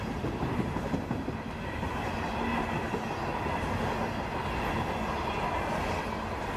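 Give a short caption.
Freight train's hopper cars rolling past at high speed: steady, loud clatter and rumble of steel wheels on the rails.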